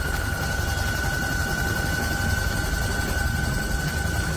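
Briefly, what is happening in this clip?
Helicopter noise.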